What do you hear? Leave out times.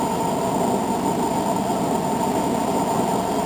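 HO-scale model diesel locomotive with an onboard sound system, playing a steady diesel engine rumble through its small speaker as the train runs slowly along the track.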